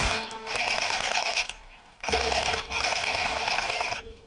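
Airsoft gun firing two full-auto bursts, a short one of about a second and then a longer one of about two seconds, each a rapid, even run of shots.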